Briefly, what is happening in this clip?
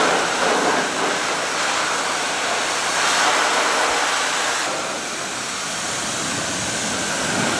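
Pressure-washer water jet hissing steadily as it sprays down a car's engine bay.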